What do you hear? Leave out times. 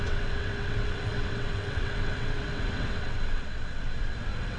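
Beechcraft Premier 1A's twin Williams FJ44 turbofans running at taxi power, heard inside the cockpit: a steady low rumble with a constant whine on top.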